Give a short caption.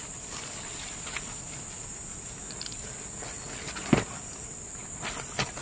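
Steady high-pitched chirring of insects, with scattered sharp snaps and rustles of leafy plant stems being picked and cut by hand.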